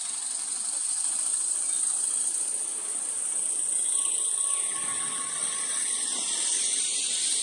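Steady high-pitched hiss over a faint background haze, with no distinct events.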